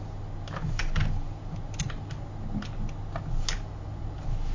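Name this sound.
computer keyboard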